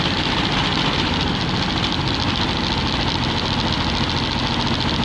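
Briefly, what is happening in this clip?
Motorcycle engine running steadily at cruising speed, mixed with wind and road noise.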